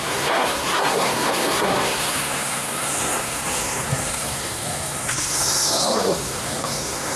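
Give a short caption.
Pressure washer running and spraying water, a steady hiss of spray over a low, steady hum from the machine.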